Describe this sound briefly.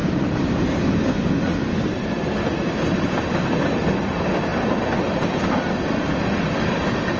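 Freight cars of a mixed manifest train (tank cars, boxcars, hoppers) rolling past with a steady rumble and clatter of wheels on rail.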